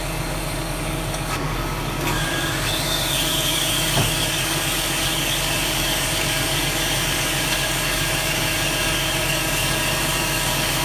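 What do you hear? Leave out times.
Tractor engine running steadily.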